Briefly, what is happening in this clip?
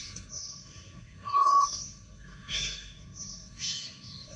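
Infant long-tailed macaque crying: a string of about six shrill squeals and screeches with short gaps.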